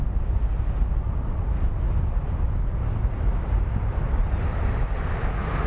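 Freight cars of a manifest freight train rolling past with a steady rumble, wind buffeting the microphone. Near the end the sound grows louder as a van drives past close by.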